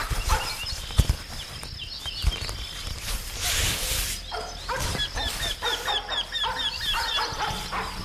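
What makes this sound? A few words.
rooster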